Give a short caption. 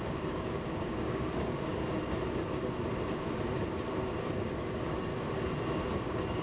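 Kintetsu electric train car running at speed, heard from inside: steady rumble of wheels on rail with a few held tones from the running gear over it.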